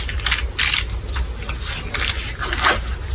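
Zipper on a fabric pencil case being pulled shut in several short scratchy strokes, with the coloured pencils inside shifting.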